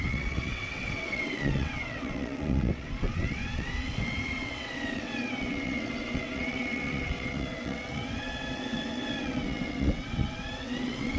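Fishing reel screaming with a big fish on the bent rod: a whine that sinks and rises in pitch every few seconds, over a steady low engine hum.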